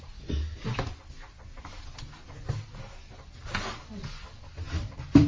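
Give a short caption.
Scattered light knocks, clicks and rustling from handling a CRT television set and its cables on a wooden workbench.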